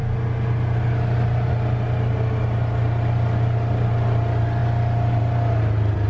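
Side-by-side utility vehicle's engine and drivetrain running at a steady speed, heard from the seat: a steady low drone with a faint whine above it that fades near the end. The sound cuts out for an instant just after the start.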